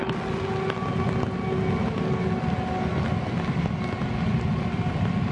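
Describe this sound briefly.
Heavy rain falling with a dense, steady patter.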